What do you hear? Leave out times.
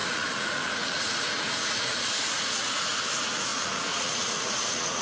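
Twin Rolls-Royce Turbomeca Adour turbofans of a two-seat SEPECAT Jaguar running loud and steady as the jet taxis close by, with a thin high whine over the rush.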